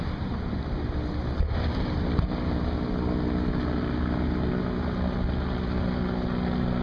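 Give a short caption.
A motorboat engine runs steadily with a low hum, over wind rumbling on the microphone and water noise.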